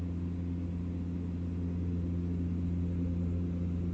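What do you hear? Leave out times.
Cessna Caravan's single PT6A turboprop heard from inside the cabin in level cruise at 9,000 ft: a loud, steady drone with a deep propeller hum and several steady tones layered above it.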